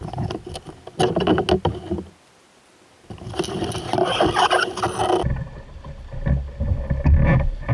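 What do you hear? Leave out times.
Knocks and thumps on a canoe hull as a poler steps back into the canoe and pushes off with a setting pole, over the rush of fast, flood-high creek water.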